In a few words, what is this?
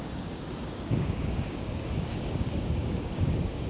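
wind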